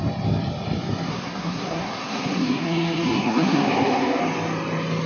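Motorboat engines running at speed as small fast boats race on the plane, a steady engine drone over the rush of wind and water.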